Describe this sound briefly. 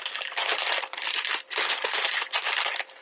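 Plastic packaging crinkling and crackling as it is handled and opened: a dense, near-continuous run of sharp crackles with brief pauses.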